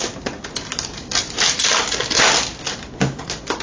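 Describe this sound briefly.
Bowman Chrome baseball card pack wrappers being torn open and crinkled, with the cards clicking and sliding as they are handled. The crackles and rips are irregular, with a few sharper loud ones.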